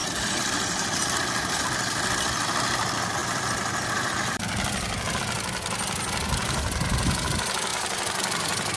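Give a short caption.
Horse-drawn, ground-driven sickle-bar hay mowers at work: the reciprocating knife and gearing make a steady mechanical clatter as the cutter bar cuts standing hay.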